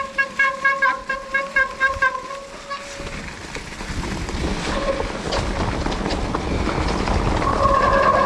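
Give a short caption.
Mountain-bike disc brakes squealing on a wet ride.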